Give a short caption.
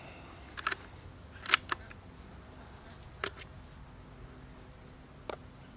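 Sharp mechanical clicks of an FX Wildcat MK2 Compact .25 PCP air rifle's side-lever action being cycled between shots, chambering the next pellet from the magazine. About six clicks come at uneven intervals.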